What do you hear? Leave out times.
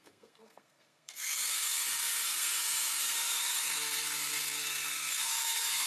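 Two light knocks.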